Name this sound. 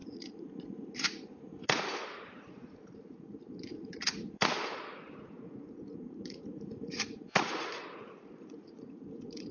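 shotgun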